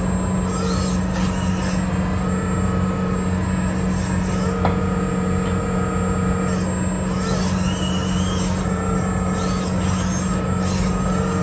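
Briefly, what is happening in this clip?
1/12-scale RC hydraulic excavator (CAT 336GC model) working its arm and bucket: a steady hum from its tank-mounted hydraulic pump.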